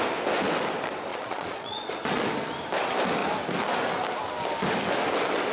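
Fireworks exploding overhead without a break: dense crackling with a string of sharp bangs, a fresh loud report every half second to a second.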